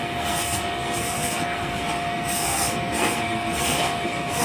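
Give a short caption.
Hands rubbing and mixing finger-millet and wheat flour in a steel bowl: faint, irregular soft swishes and scrapes of flour and fingers against the metal.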